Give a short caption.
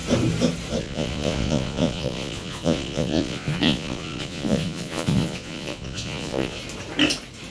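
Pigs grunting repeatedly in a pen, with about three short, sharper, louder sounds.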